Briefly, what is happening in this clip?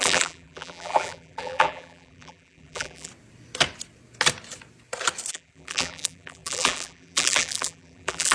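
Packaged snacks and apples being set one by one into a clear plastic organizer bin: a run of irregular taps and clicks of items knocking against the plastic.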